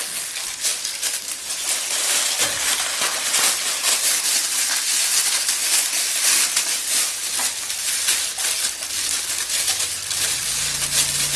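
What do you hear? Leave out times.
Thin plastic gloves crinkling and rustling in irregular crackles as gloved hands tear ripe jackfruit flesh into strips.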